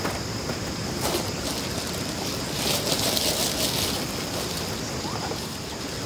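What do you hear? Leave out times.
Outdoor ambience with a steady high insect drone and a few short bird chirps. Over it, people handle camping gear.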